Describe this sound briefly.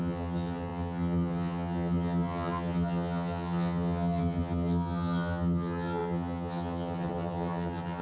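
DJI Mini 4 Pro quadcopter drone flying close overhead, its propeller hum mixed with heavy low rumbling noise on the microphone. Voices of people nearby can be heard here and there.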